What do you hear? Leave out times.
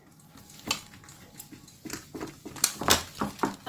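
Hands pressing pizza dough out into a metal nonstick baking pan: scattered light knocks and clinks.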